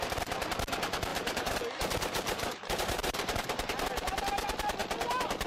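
Celebratory automatic gunfire at a wedding: rapid, continuous bursts of shots, with brief breaks about one and a half and two and a half seconds in.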